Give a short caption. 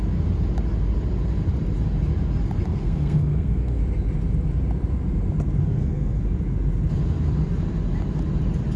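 Steady low rumble inside the cabin of an Airbus A320 with CFM56-5B6 engines as it rolls along the ground after landing.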